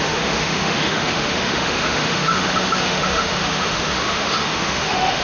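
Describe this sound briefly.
Outdoor ambience by the water: a steady low hum under an even background hiss.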